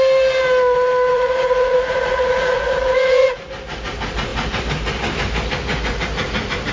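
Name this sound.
steam locomotive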